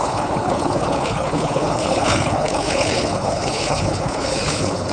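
Menzi Muck walking excavator's diesel engine running steadily under hydraulic load.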